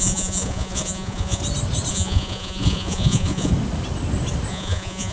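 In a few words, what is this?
birds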